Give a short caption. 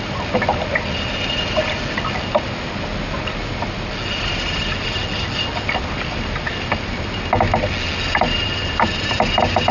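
Water lapping against the hull of a kayak as it drifts.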